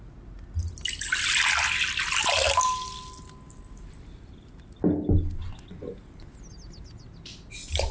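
Water pouring into a bowl for about two seconds, starting about half a second in, followed by a faint ring. Then comes a knock about four and a half seconds in and another near the end.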